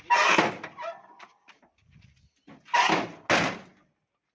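Steel cab door of an Eicher 11.10 truck being slammed shut, three loud bangs: one about half a second in and two about half a second apart around three seconds in.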